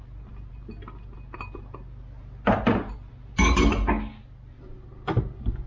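Dishes clinking: a white ceramic bowl is set down in a stainless steel sink, a few sharp clinks with a short ringing, the loudest just after three seconds in.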